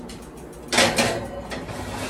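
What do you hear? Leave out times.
An oven door is opened and a Dutch oven is slid onto the oven rack.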